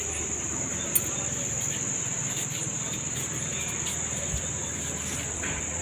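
Crickets chirping: a steady, high-pitched trill, with one brief sharp click about a second in.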